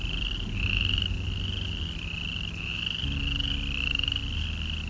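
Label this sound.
animal call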